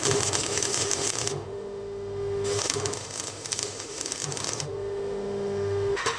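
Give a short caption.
Electric arc welding on steel: two runs of dense crackling and sizzling over a steady electrical hum.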